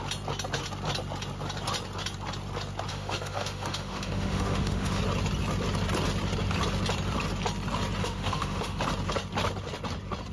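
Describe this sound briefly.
Tractor engine driving a PTO post-hole auger boring into rocky ground.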